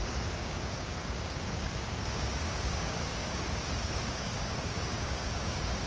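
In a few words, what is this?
dam water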